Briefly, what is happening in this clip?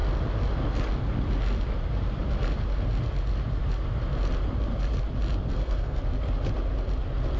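Wind rushing over the microphone of a camera on a moving bicycle, a steady low rumble mixed with tyre noise on the path, with light clicks now and then.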